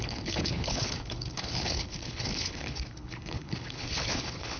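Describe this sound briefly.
Hands rummaging through a pile of costume jewelry: irregular rustling and crinkling with many small clicks as pieces are moved and one is picked up.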